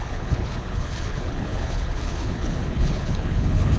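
Wind buffeting the microphone over the low rumble of road traffic passing, growing louder near the end.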